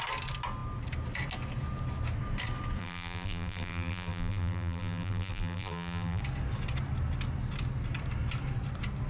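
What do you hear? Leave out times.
Metal clicks and clinks of a KF25 clamp and a metal bellows hose fitting being handled and fitted onto a vacuum pump inlet.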